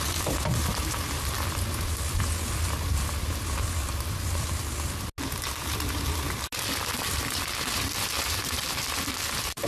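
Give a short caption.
Batter-coated napa cabbage leaves sizzling in oil in a nonstick frying pan, with a few sharp clicks as a wooden spatula presses and turns them.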